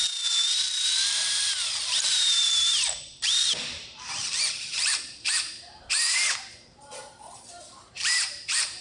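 Cordless drill boring into a wooden stern post. For about three seconds it runs continuously, its whine sagging and recovering in pitch as the bit loads up. Then come a string of short trigger bursts, each spinning up and stopping.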